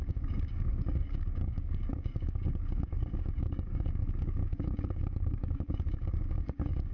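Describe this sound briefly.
Steady low engine and road rumble with wind noise inside a moving vehicle's cabin at highway speed.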